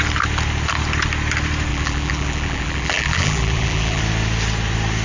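A small engine running steadily, its pitch gliding up to a higher speed about three seconds in, with scattered light crunching footsteps.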